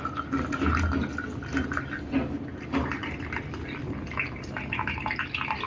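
Hot milky chai poured in a thin stream from a pan into a glass tumbler, a steady trickling splash that rises in pitch as the glass fills.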